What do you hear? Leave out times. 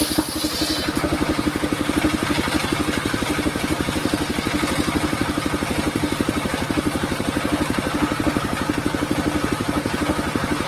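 A 28 hp diesel engine running steadily with an even thumping beat, driving a mobile sawmill's circular saw.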